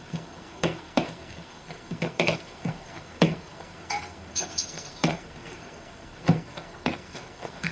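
A metal utensil beating eggs and chopped arugula in a plastic bowl, knocking against the bowl in irregular light clicks, about one or two a second.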